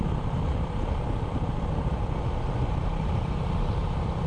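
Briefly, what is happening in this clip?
Small 97cc single-cylinder motorbike engine running steadily at an even speed while being ridden.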